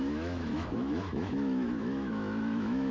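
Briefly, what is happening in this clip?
Enduro dirt bike engine running hard under load up a steep, rough track, its revs rising and falling continuously as the throttle is worked, heard from the rider's own seat.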